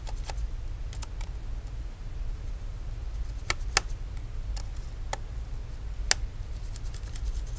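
Small sharp clicks and ticks from gloved hands handling a laptop LCD panel's metal frame and its small mounting screws. The clicks are scattered, with a quicker run of light ticks near the end, over a steady low hum.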